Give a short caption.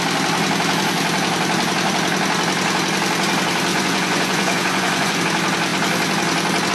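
Stationary single-cylinder diesel engine running steadily, belt-driving the rollers of a clay brick making machine as clay is fed in.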